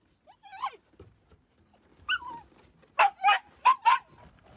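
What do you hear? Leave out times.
Nine-week-old German shepherd–husky mix puppies yapping and barking in play: short, high yaps in scattered ones and twos.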